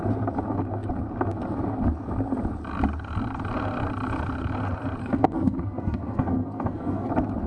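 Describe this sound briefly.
Riding noise from a cyclocross bike racing over a muddy course: wind rushing over the microphone, tyres rolling through mud, and frequent small rattles and knocks from the bike over rough ground.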